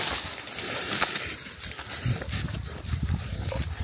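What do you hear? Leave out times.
Leaves and branches rustling and brushing close against the camera as someone pushes through dense overgrown brush.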